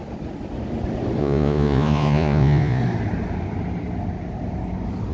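A motor vehicle driving past, swelling to its loudest about one and a half to two and a half seconds in with its pitch falling as it goes by, then fading.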